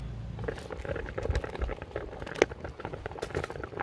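Food bubbling in a pot at the boil: a dense run of small irregular pops and crackles, with one sharper click about two and a half seconds in.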